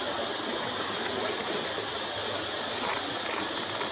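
Steady high-pitched insect drone, an even buzz that holds without change, with a couple of faint ticks about three seconds in.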